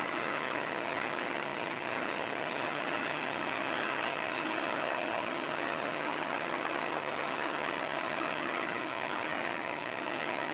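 Double-stack intermodal well cars of a BNSF freight train rolling past: a loud, steady noise of steel wheels running on the rails.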